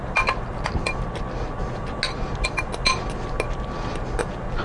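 Metal fork clinking against a ceramic bowl while stirring noodles: a scattering of light, irregular clinks, the sharpest about half a second and about three seconds in.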